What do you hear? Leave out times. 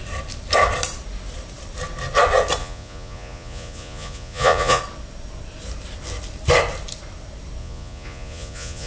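Chef's knife cutting raw beef large intestines (daechang) into chunks on a wooden cutting board.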